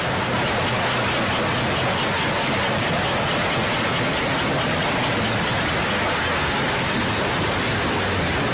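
A loud, steady hiss of noise, like static or rushing rain, that stays even and unchanging throughout.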